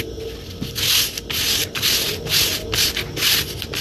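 Hands rubbing and smoothing a sheet of fabric flat against a tabletop, in repeated swishing strokes about twice a second.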